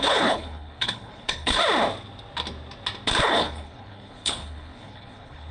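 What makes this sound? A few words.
power ratchet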